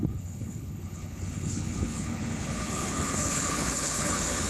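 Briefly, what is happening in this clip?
Locomotive-hauled Intercity passenger train passing close by.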